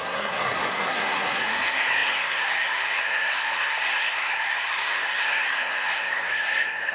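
Electric-hauled passenger train of Corail coaches passing at speed: steady rail and wheel noise with a high ringing tone running through it, falling slightly in pitch until the tail passes about seven seconds in.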